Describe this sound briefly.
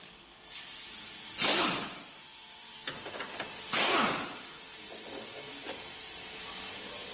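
Workshop disassembly noise in a van's engine bay: tool clicks and knocks, broken by about six short loud hissing bursts.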